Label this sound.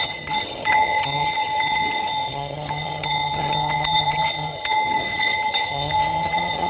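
livestock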